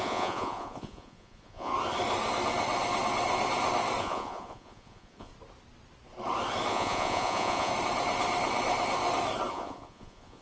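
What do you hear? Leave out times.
Heavy-duty upholstery sewing machine stitching pleat lines into a vinyl seat panel.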